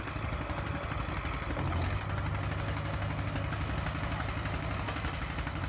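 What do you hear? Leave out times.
Small crawler bulldozer's diesel engine running steadily under load with a rapid knocking beat as its blade pushes soil.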